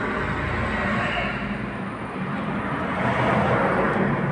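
Steady hum of road traffic and street noise, without a distinct event.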